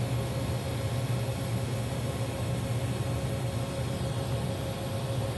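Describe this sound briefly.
TIG welding a front lower control arm joint: the arc and welder give a steady low buzz with an even hiss over it, unbroken throughout.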